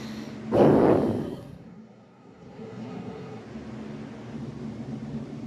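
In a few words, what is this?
breath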